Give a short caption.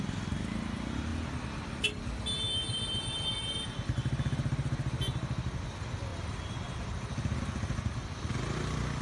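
Diesel engine of a private bus labouring up a hill road close alongside.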